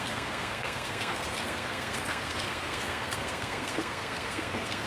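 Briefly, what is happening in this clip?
Steady rain falling on wet concrete paving and broad leaves: an even hiss with scattered close drops ticking through it.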